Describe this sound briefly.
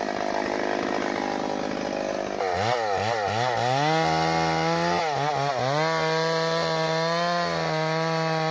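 Two-stroke chainsaw running at full throttle, cutting into a tree trunk.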